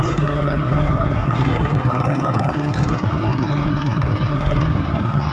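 Boat engine running steadily under way, heard from on board as a constant low hum.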